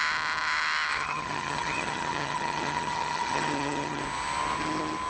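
Electric motor and propeller of an E-flite Apprentice RC plane whining steadily, picked up by an onboard camera, with wind rushing over the microphone. About a second in, the higher buzz drops away, leaving a steadier whine that rises slightly in pitch near the end.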